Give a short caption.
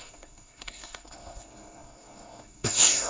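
A faint, drawn-out voice-like sound held on one pitch.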